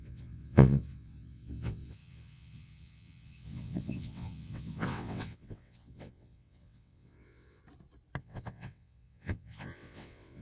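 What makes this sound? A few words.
kitchen appliance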